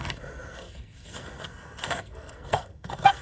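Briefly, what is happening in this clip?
Packed casting sand being scraped and broken away from a freshly cast metal pan with a metal trowel and a wooden stick.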